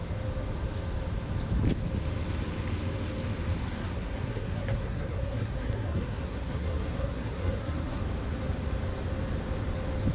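Wind buffeting the camera's microphone, a loud, uneven low rumble, with a couple of light knocks from handling rod and kayak.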